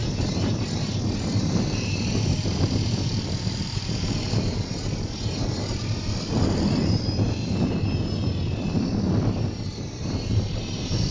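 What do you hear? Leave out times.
Blade CP Pro RC helicopter with a Feigao brushless motor flying: the high whine of the motor and spinning rotor rises and falls in pitch as it manoeuvres, over low rumbling wind on the microphone.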